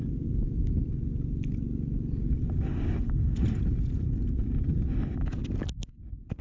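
Wind buffeting a chest-mounted GoPro's microphone, a loud low rumble that eases briefly about five and a half seconds in. A light splash about two and a half seconds in as a small fish is dropped back into the shallows, and a few faint clicks.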